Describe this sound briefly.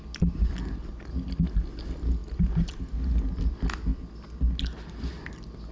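Close-miked chewing of soft mac and cheese: wet mouth sounds with a series of short low thumps and clicks.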